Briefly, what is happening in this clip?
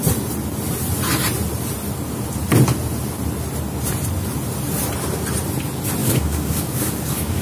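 Pillows, bolsters and a blanket being handled and moved about on a floor mattress: faint soft rustling with a few light knocks.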